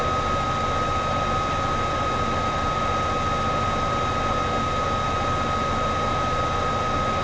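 Steady background hiss with a constant high-pitched whine under it: the noise floor of a headset-microphone webcam recording, with no other sound.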